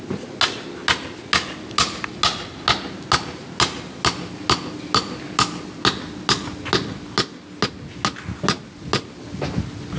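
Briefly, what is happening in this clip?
A hand hammer driving a landscape-edging stake into the soil.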